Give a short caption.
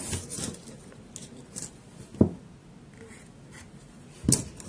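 Small handling sounds of hand-sewing yarn hair onto a crocheted doll.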